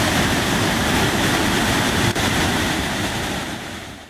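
Waterfall on the Río Santiago at El Salto rushing steadily, a wide, even roar of falling water. It fades and cuts off abruptly just before the end.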